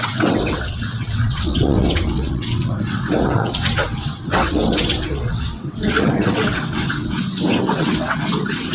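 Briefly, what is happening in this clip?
Water running from an outdoor wall tap and splashing irregularly onto a tiled floor as a man washes his feet and legs during wudu ablution.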